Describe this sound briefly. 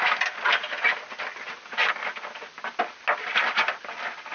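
Rustling and crinkling of a fabric snowmobile cover being dragged and pulled over a snowmobile: irregular crackles and rustles that come and go throughout.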